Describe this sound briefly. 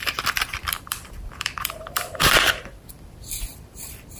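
Hands squeezing and folding glossy slime loaded with glitter, sequins and other add-ins: wet clicks, squelches and crinkly crunches.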